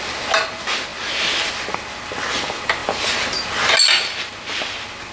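An open-end wrench turns a freshly cut steel bolt through a nut held in a vise, so the nut runs over the cut end to repair the threads. There are metallic clinks and thread scraping, with a sharp click about half a second in and a loud ringing clank about four seconds in.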